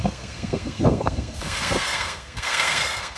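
Cog railway steam locomotive clanking, then letting off steam in three hissing bursts about a second apart in the second half.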